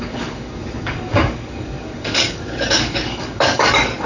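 Kitchen utensils and dishes clinking and knocking as they are handled and set down: a handful of separate knocks, the loudest near the end.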